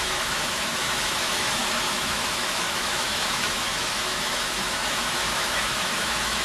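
Vegetables sizzling in an enamelled cast-iron casserole on the hob: a steady, even hiss.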